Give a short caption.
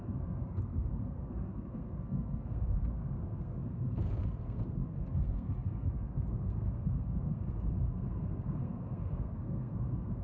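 Steady low rumble of a car being driven, engine and tyre noise heard from inside the car, with a few faint short clicks now and then.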